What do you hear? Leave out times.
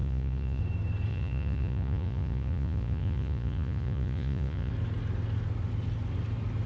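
Sailboat's inboard diesel engine running steadily under way, a low even drone.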